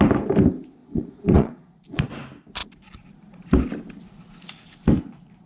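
A CV axle's splined outer joint being test-fitted into a machined rear wheel hub and the assembly laid on a workbench: about half a dozen separate metal knocks and clunks, a few seconds apart.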